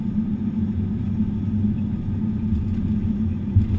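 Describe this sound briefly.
Steady low rumble of an aircraft rolling down the runway after touchdown, heard from inside the cockpit.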